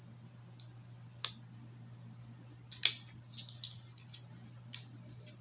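Plastic shrink wrap being picked at and peeled off a roll of washi tape by hand: scattered sharp crinkles and clicks, a few each second, over a steady low hum.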